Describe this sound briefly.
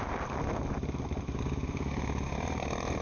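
Enduro motorcycle engine heard from on board, its pitch rising and falling again and again as it revs up and shifts through the gears.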